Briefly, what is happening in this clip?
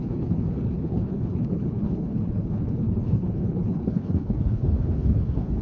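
Cabin noise inside an Airbus A350 airliner in flight: a steady, loud, low rumble of engines and rushing air.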